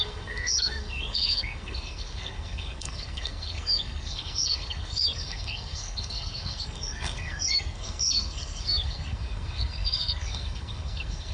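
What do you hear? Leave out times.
Birdsong.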